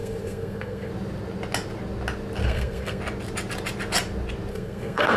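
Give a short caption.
A small round file scraping and clicking in the freshly drilled holes of a 3D-printed plastic part, clearing out leftover bits of plastic: a scatter of short scratches and clicks.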